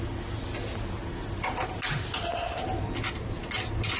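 Handling and fitting a round metal cable connector onto the ultrasonic generator's socket: a string of small irregular clicks and taps, starting about one and a half seconds in and bunching near the end, over a steady low hum.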